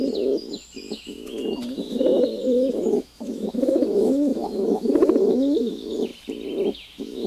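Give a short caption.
Flock of feral pigeons cooing, a dense overlapping warble, with small birds chirping above.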